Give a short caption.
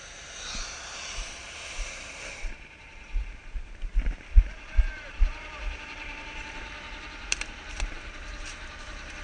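Tractor diesel engine running at a steady speed.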